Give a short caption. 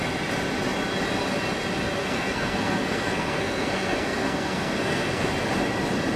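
Coal hopper cars of a Norfolk Southern freight train rolling steadily past: a continuous rumble and clatter of steel wheels on the rails, with faint steady ringing tones over it.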